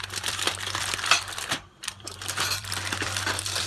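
Aluminium foil being peeled off a plate of food and crinkled: two crackly stretches with a short pause about halfway.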